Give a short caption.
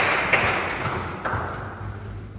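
Table tennis ball clicking and bouncing, echoing in a large hall.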